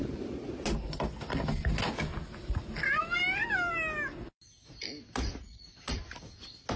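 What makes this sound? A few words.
cat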